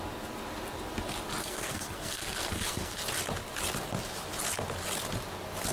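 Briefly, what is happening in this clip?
Scattered light rustles, scrapes and taps of a sisal-rope fish toy on a string being jiggled and dragged across a wooden floor.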